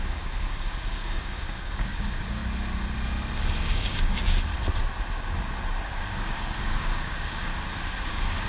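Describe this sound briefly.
Wind rushing over a helmet-mounted microphone with the low running of a Suzuki V-Strom 650's V-twin engine underneath, riding at city-traffic speed.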